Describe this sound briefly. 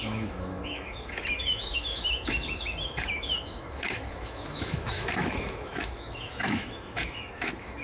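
Long-handled shovel digging into soil.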